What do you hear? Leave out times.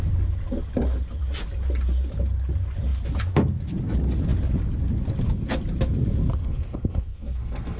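Steady low rumble aboard a fishing boat at sea, with wind buffeting the microphone and scattered knocks and clicks from the boat and the tackle.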